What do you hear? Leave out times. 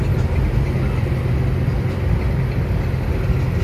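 Car engines running at low speed as cars roll past in a line, a steady low hum.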